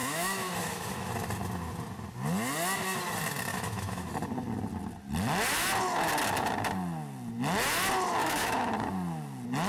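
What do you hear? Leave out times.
Porsche Cayman S flat-six breathing through an Armytrix cat-back exhaust, sports cats and headers, revved hard over and over: engine speed climbs and falls back in repeated blips, some in quick succession.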